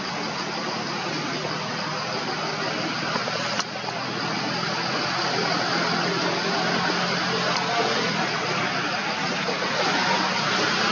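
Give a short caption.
Steady outdoor background noise with indistinct voices, and a thin, steady high-pitched tone throughout.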